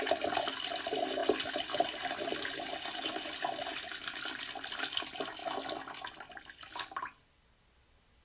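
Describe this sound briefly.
Water running in a steady splashing stream, in two stretches that cut off abruptly.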